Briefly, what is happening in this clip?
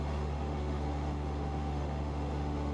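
Cessna 172's piston engine and propeller running at a steady, unchanging pitch.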